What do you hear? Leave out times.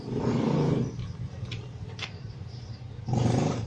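Rustling and crinkling of a clear plastic sleeve and old paper banknotes being handled.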